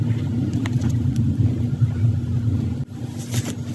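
A steady low hum of background noise, with a few faint ticks. It drops out briefly about three seconds in, then carries on.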